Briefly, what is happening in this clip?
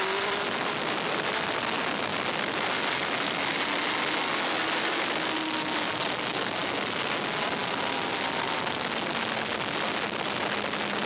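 Yamaha R1's inline-four engine at speed, heard from the bike itself under heavy wind rush on the microphone.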